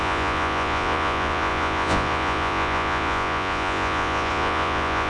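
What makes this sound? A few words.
tractor engine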